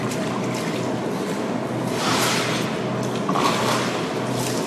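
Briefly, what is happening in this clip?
Soft wet handling sounds of a fish fillet being cut and moved on a plastic cutting board, over a steady background hum.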